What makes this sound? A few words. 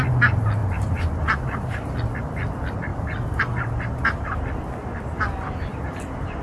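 duck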